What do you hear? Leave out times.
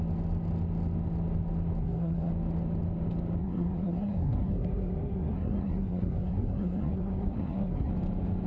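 Inside the cabin of a 1988 RUF CTR 'Yellow Bird', its twin-turbo flat-six is pulling hard on track over a constant low rumble.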